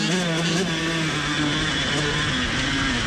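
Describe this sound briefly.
Two-stroke 85cc minicross motocross bike engine, heard from onboard, revving up and dropping back over and over as it accelerates, shifts and backs off around the dirt track.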